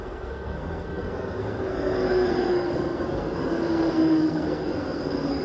Sound effects > Vehicles
Tram sound
Tram, city